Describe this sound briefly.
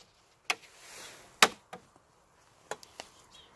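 Sharp plastic clicks and knocks, a dozen or so at uneven intervals, as a gloved hand pries at and opens the plastic access cover in the boot side trim behind a car's tail light.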